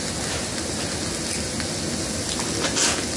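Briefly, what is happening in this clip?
Close-miked eating: biting and chewing corn on the cob, with scattered short clicks and taps from handling food on the platter, over a steady background hiss.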